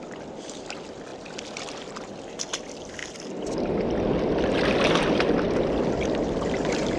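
Wind buffeting the microphone as a loud rushing noise, heaviest in the lows, setting in about three and a half seconds in. Before it there is a quieter rushing noise with a few small clicks.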